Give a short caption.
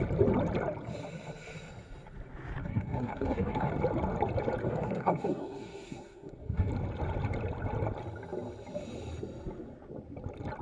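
Scuba diver breathing through a regulator underwater: about six slow breath cycles, each a rushing inhale and a bubbling, gurgling exhale that swell and fade.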